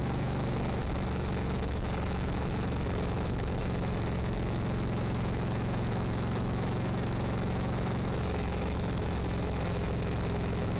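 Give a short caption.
Car engine running steadily while driving, over constant road noise.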